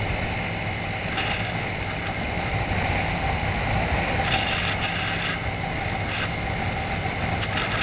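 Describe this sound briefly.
Small scooter engine running under way, with wind and road noise on the handlebar-mounted camera.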